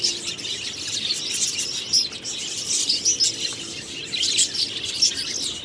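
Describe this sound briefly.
A flock of caged budgerigars chirping and chattering without pause, many high chirps overlapping.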